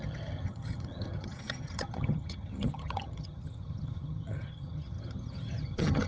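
Handling noise on a kayak: scattered light clicks and knocks, then a loud cluster of knocks near the end as the paddle is taken up.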